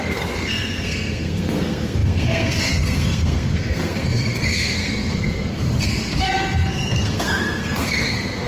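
Badminton rally in a large hall: rackets strike a shuttlecock with sharp cracks about once a second, among short high shoe squeaks and footfalls on the court mat.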